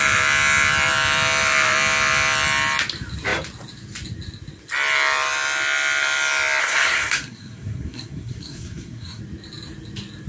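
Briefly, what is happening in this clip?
Electric grooming clipper running steadily.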